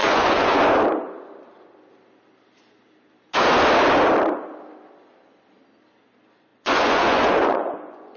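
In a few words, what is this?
handgun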